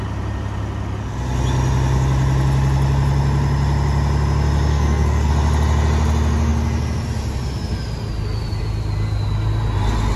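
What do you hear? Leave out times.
Semi truck's diesel engine running steadily, heard from inside the cab.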